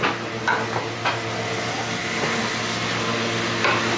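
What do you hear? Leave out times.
Barn gutter cleaner running.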